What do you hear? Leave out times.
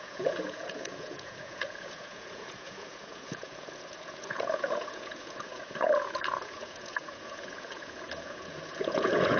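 Scuba diver breathing through a regulator underwater.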